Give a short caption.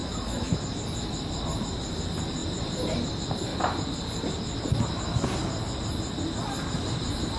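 Steady pulsing chorus of crickets chirping throughout.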